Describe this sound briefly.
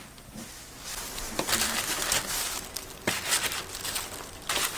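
Crisp fried snacks (twigim) being handled in a snack-shop kitchen, crunching and crackling in irregular sharp strokes.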